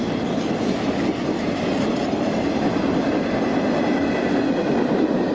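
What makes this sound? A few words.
freight train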